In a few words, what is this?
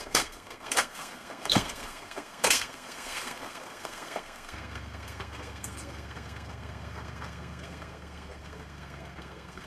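rain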